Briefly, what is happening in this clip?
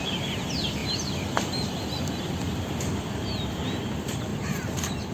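Small birds chirping over and over, short quick notes, over a steady low background rumble.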